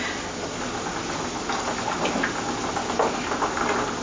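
Steady hiss of a pot of chicken boiling on the stove, with a few faint clicks of a metal fork against a plate as kabocha squash is mashed.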